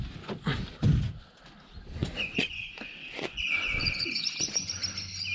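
Small birds chirping and trilling in quick repeated phrases, starting about two seconds in, after a few knocks and handling noises.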